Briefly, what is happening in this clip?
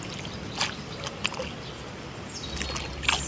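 Outdoor nature background sound: short high chirps now and then over a low steady rumble, with scattered small clicks.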